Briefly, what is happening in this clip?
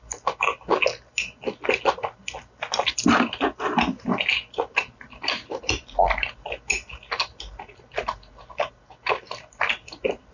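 Close-miked mouth sounds of eating tteokbokki: wet chewing, biting and smacking of chewy rice cakes and vegetables in thick sauce.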